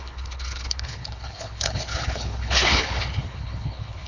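Steady low rumble of heavy scrap-processing machinery running at a distance, with scattered light clicks and a brief rustle about three quarters of the way through.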